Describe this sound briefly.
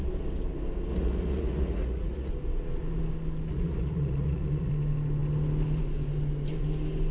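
Turbocharged engine of a 1992 Mazda 323 being driven hard on a race track, its note rising and falling over and over as it accelerates and lifts, heard from inside the cabin over a steady low road rumble.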